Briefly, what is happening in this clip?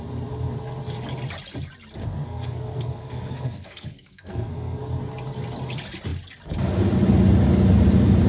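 Sharp ES-GV8D top-loading washing machine in its wash action.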